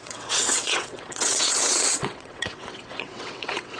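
Close-miked eating of spicy instant stir-fried noodles wrapped in salted laver: a short slurp, then a longer one about one and a half seconds in, followed by soft chewing with small mouth clicks.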